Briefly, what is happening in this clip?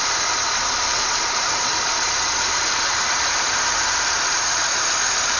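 Belt grinder running with the steel blade of a pair of vintage hedge clippers held against the belt to sharpen it, a loud steady grinding hiss.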